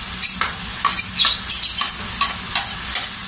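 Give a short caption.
Marinated pork and tomato sizzling in a hot wok while a spatula stirs it, knocking and scraping against the pan many times at an uneven pace over the steady frying hiss.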